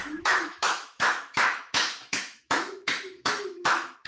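One person clapping hands in a steady rhythm, a little under three claps a second.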